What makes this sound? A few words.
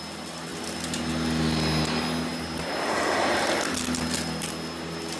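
vacuum cleaner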